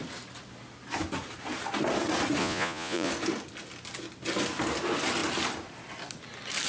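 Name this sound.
plastic bag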